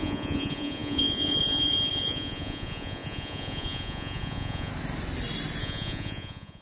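Street traffic noise. It swells about half a second in, with a brief high whine, then settles into a steady hum and fades out near the end.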